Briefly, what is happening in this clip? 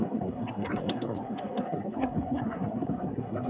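Steady low mechanical whirring with a constant mid-pitched hum running through it, on a small boat while a fish is reeled in on a rod.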